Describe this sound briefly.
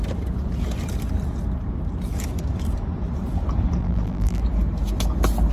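Close-up eating sounds: chewing.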